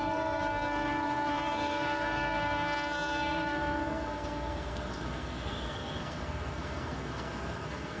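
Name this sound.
train horn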